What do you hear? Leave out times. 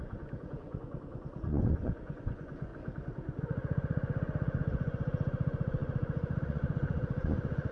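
Motorcycle engine running as the bike is ridden, its note changing with the throttle.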